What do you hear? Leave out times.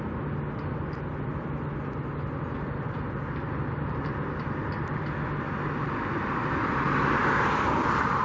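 Road traffic: a steady hum of motor vehicles.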